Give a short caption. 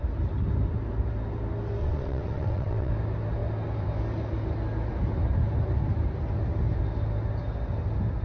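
Colas Rail track tamping machine DR73910 passing along the line under its own power.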